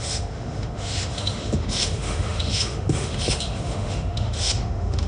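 A nail file rasping across a dog's claw in quick, irregular strokes, two or three a second.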